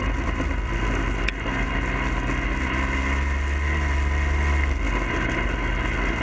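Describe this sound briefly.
Two-stroke engine of a Husqvarna TE300i dirt bike running under way, with heavy rumbling wind noise on the bike-mounted microphone.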